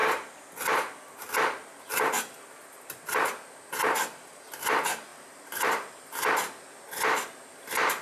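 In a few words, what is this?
knife chopping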